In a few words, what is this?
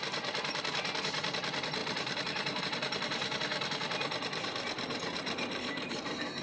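sewing machine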